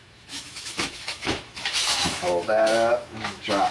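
Hands handling foam-board airframe parts and their servo wiring: rustling scrapes and a few sharp light knocks as the foam pieces are fitted together.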